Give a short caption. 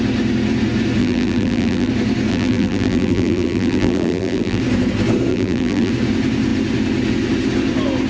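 A 2003 Suzuki GSX-R600's inline-four engine idling steadily through a newly fitted aftermarket Micron muffler.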